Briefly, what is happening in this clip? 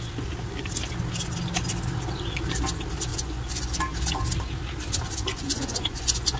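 Knife cutting carrot and okra held in the hand over a steel bowl: a run of small, irregular clicks and snicks.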